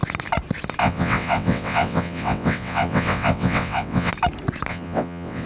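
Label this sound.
fuel pump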